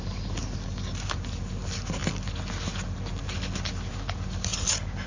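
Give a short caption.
Soft rustling and handling sounds as newborn French bulldog puppies are picked up and moved about on a blanket, over a low steady hum.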